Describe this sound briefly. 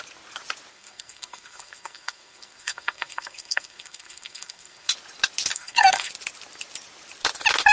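Hands working oiled dough on a wooden tray, gathering the stretched sheet into a ball: scattered soft sticky clicks and smacks.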